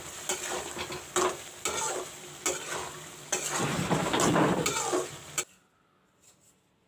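Flat metal spatula stirring macaroni in a metal kadai over a sizzle, with repeated scrapes and clicks against the pan about every half second to second. It cuts off suddenly about five and a half seconds in.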